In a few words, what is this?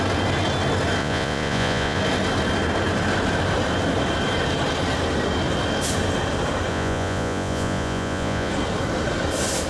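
diesel locomotive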